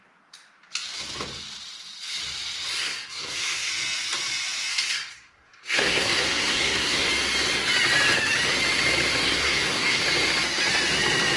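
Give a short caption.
Small electric motors and gearing of a LEGO Technic tracked RC straddle carrier whirring, drill-like. They run in short stop-start bursts.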